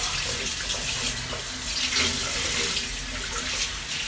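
Bathroom tap running steadily into the sink basin while someone rinses their mouth after brushing their teeth.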